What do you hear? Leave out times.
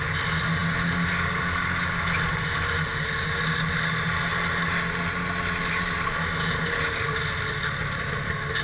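Snowmobile engines: a low engine rumble.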